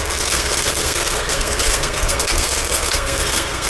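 Plastic bag wrapping a shirt crinkling and rustling as it is handled and pulled open, in small irregular crackles, over a steady low hum.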